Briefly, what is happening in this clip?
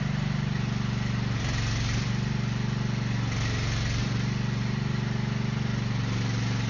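AGT Industrial QK18RXS-C mini excavator's engine running steadily while the boom, arm and tracks are worked.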